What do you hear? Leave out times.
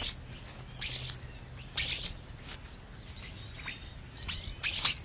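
European starlings chattering close by: many short, high chirps and squawks in quick clusters.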